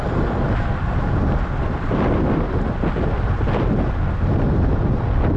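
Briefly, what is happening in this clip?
Wind buffeting the microphone of a camera travelling at about 43 km/h.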